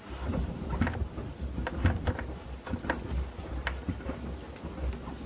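Hoover WDYN 11746 PG8 washer-dryer's drum tumbling a heavy load of rugs and shoes in sudsy rinse water: a low rumble with sloshing water and sharp knocks of the load dropping, about once a second.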